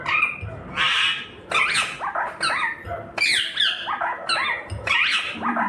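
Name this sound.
parakeet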